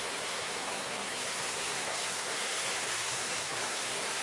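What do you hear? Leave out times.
Forest stream rushing steadily and loudly over rocks.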